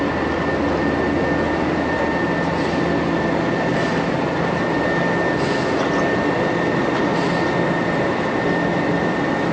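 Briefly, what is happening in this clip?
CCC Amrep front-loader garbage truck's CNG engine and hydraulics running steadily.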